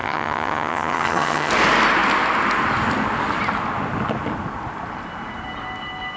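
A car drives over the crossing, its tyre and engine noise swelling to a peak about one and a half seconds in and then fading. About five and a half seconds in, the AHOB level crossing's warning bells start up: a rapid, repeating ring of several high tones that grows louder, the signal that a train is approaching and the barriers are about to come down.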